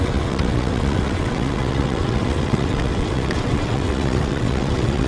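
Steady low rumble and hiss of outdoor city background noise.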